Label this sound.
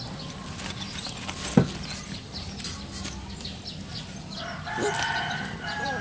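rooster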